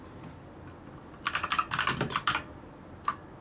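Computer keyboard being typed on: a quick run of keystrokes starting about a second in, then a single keystroke near the end.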